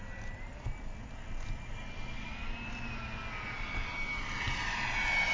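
Giant RC Airbus A380 model's four electric ducted fans whining in flight: a high, steady tone that rises slightly in pitch and grows louder as the model approaches.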